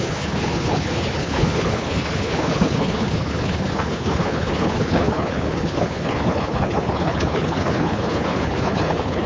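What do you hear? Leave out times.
River rock (rounded cobbles) pouring out of a barge's hold and tumbling down a chute in a continuous rumbling, clattering flow. A steady low hum runs underneath.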